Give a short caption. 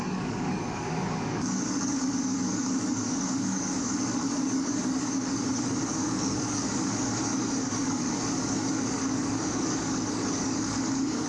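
Cockpit noise of an A-10 Thunderbolt II in flight: the twin TF34 turbofans and rushing air make a steady, dense roar with a few held tones.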